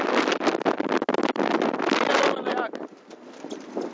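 Wind buffeting the phone's microphone in gusts. It is heavy for about the first two and a half seconds, then eases off.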